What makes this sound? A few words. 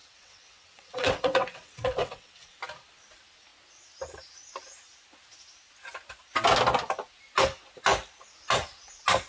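wood chopping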